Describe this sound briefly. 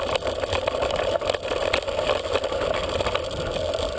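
Steady noise of a bike rolling over a gravel and dirt track, picked up by a camera mounted on the bike, with many scattered knocks and rattles from bumps.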